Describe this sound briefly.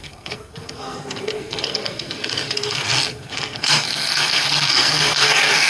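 Battery-powered toy Thomas the Tank Engine running on plastic track: its small motor and gears whirring with a clicking rattle, growing louder as it approaches.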